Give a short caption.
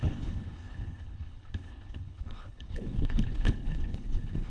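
Mountain bike ridden fast down a dirt singletrack: a loud, steady rumble of wind on the microphone and tyres on dirt, with frequent sharp knocks and rattles from the bike over bumps.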